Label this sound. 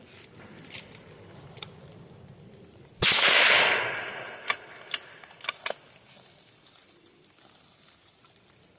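rifle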